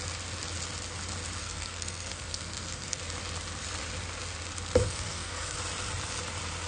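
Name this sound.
frying food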